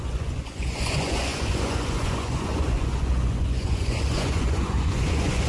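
Wind blowing over a phone microphone, a steady low rumbling noise.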